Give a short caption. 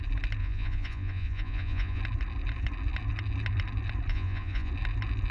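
Steady, heavy wind noise buffeting the microphone of a camera mounted on a track bike ridden at race speed, with a dense crackle of small ticks.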